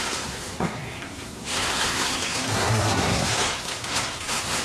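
Plastic-wrapped couch being shifted and turned: the stretch wrap rustles and crinkles over dragging, scraping noises, loudest about three seconds in.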